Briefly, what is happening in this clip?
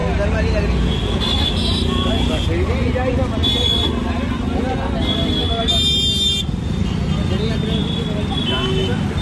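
Busy street traffic: motorcycle and auto-rickshaw engines running under a steady rumble, with several short vehicle horn toots and people's voices talking in the background.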